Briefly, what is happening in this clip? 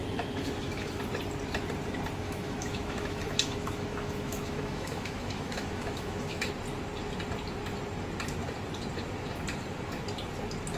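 Reef aquarium's circulating water.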